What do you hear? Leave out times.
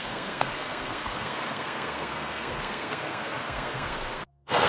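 Steady rush of water spilling over a small concrete reservoir spillway and tumbling down a rocky creek.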